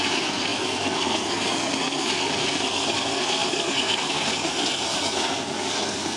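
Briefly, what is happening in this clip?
GE AC4400CW diesel-electric locomotives working under load up a steep grade: a steady, loud drone from their 16-cylinder diesel engines.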